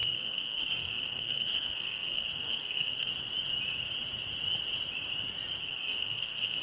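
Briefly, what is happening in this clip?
Chorus of spring peepers: many overlapping high-pitched peeps merge into a steady, unbroken band of calling.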